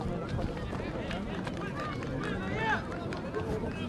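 Football match spectators' voices, talking and calling out over a dense outdoor background, with scattered short knocks.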